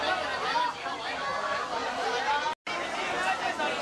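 Several people talking and calling out over one another in a steady chatter, cut off by a brief gap of silence about three-quarters of the way through.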